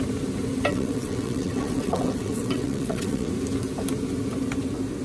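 Diced onions frying in oil in an aluminium pressure cooker, stirred with a wooden spoon: a steady sizzle with scattered taps and scrapes of the spoon against the pot.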